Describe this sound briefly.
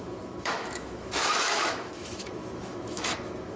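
Metal tools clinking and knocking against a 5R55 transmission case and a steel workbench, with several short hisses of penetrating oil sprayed from an aerosol can.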